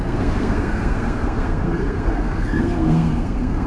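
Steady rush of wind and road noise while riding a Royal Enfield Electra 350 motorcycle, with its engine and surrounding traffic running underneath.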